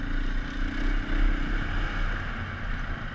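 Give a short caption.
Onboard sound of a 2006 Beta RR450 four-stroke single-cylinder dirt bike engine riding a rough trail, the revs rising and falling repeatedly.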